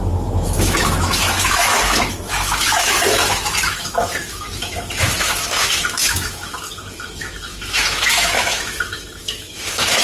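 Green vegetables being rinsed by hand in a bowl of water in a sink: irregular splashing and sloshing of water.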